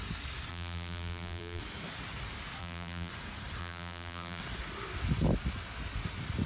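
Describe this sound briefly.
Steady outdoor hiss.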